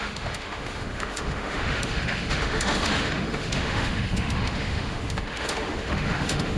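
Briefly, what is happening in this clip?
Wind buffeting the microphone while a Trek Slash 7 mountain bike rolls along a dirt trail, with scattered sharp clicks and rattles from the tyres and bike.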